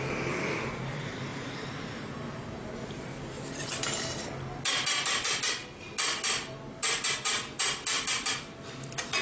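Knife chopping candied fruit finely on a cutting board: quick runs of sharp knocks starting a little before halfway and stopping a couple of seconds before the end.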